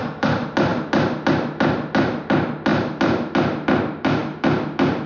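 Hammer striking the wooden framing at the head of a sliding glass door, a steady run of sharp blows about three a second.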